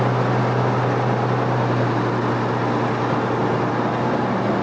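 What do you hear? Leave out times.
Diesel engine of an LKM Ns4 narrow-gauge shunting locomotive running with a steady low drone, under load as it shunts.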